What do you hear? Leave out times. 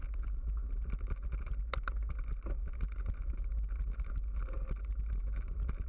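Steady low rumble of wind buffeting and jostling on an action camera carried quickly along a rough gravel track.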